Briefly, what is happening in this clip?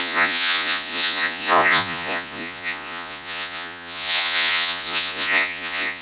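Crusty baguette crust crackling and crunching as it is squeezed and torn apart by hand, in several bursts of small crackles and crumbly rustles.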